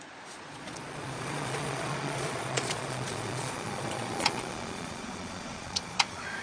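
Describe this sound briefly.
Metal tools clinking and clicking.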